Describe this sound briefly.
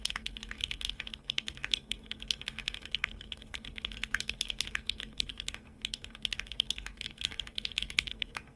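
Continuous fast typing on a plateless, undampened Klippe T custom mechanical keyboard with JWK Lilac linear switches and ePBT PBT keycaps.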